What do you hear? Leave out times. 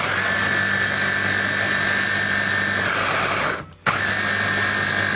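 Small electric food processor's motor running at speed, its blade grinding soaked rice with water into a wet batter.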